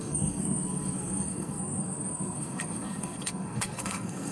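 Steady road and engine noise inside a car driving slowly, with three short sharp clicks or rattles about two and a half to three and a half seconds in.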